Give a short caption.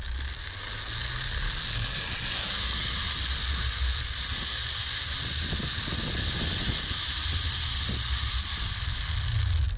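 Zip-line trolley pulleys running along a steel cable: a loud, steady whirring hiss with the rumble of wind on the microphone.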